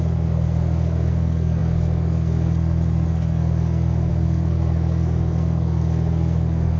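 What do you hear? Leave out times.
Caterpillar 3406B inline-six diesel of a semi truck pulling steadily at road speed, heard from inside the cab.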